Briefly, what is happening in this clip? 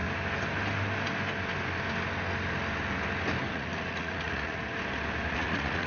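Vertical concrete mixer pump running: a steady mechanical drone with a constant hum, broken by a few sharp knocks.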